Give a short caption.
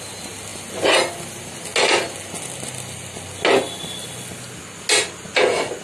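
Heavy iron tawa clanking against the gas stove's burner grate, about six short knocks, as it is held upside down over the flame and turned back over.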